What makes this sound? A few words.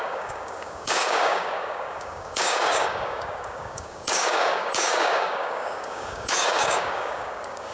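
pistol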